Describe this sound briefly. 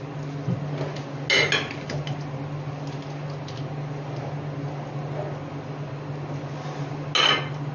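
A metal spoon stirring dressed boiled radish greens in a ceramic bowl. It is mostly soft.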